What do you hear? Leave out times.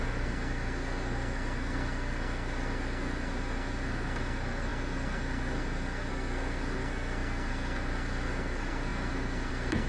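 Hammer driving nails into plywood siding.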